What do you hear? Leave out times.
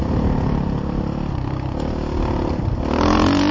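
Motocross bike engine revving up and down as it is ridden around a dirt track, its pitch rising and falling with the throttle.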